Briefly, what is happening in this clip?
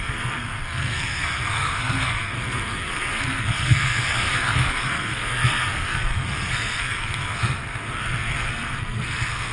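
Skis hissing and scraping over packed snow on a downhill run, with wind rumbling on the camera's microphone.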